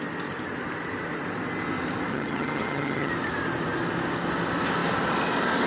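A motor vehicle running on the road, its steady engine and road noise growing gradually louder as it approaches.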